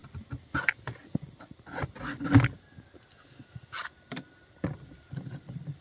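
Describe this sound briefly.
Vegetable peeler shaving thin strips off a piece of fresh coconut meat.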